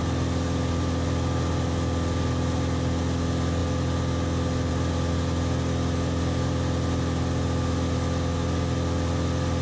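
Light aircraft's engine and propeller running at a steady cruise, a constant drone heard inside the cabin with rushing air noise and no change in pitch.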